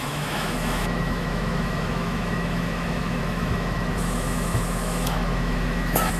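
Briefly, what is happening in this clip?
Steady machine hum from steam-pressing gear while a steam iron presses wool coat fabric through a pressing cloth.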